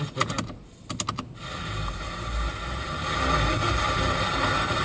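A quick run of clicks as a car FM radio is stepped up through frequencies, with the audio briefly muting between them. Then comes a steady radio hiss from a weak or empty frequency, which grows louder as the volume is turned up.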